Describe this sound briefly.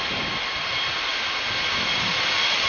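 Turbofan engines of an Airbus A321neo running as the airliner rolls along the runway: a steady jet roar with high, steady whine tones, growing louder as the aircraft draws close.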